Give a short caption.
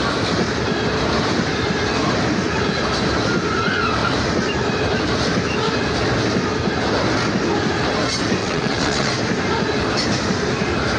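Loaded coal cars of a freight train rolling past at close range: a steady rumble of steel wheels on rail, with repeated clacking of the wheels and now and then a faint wheel squeal.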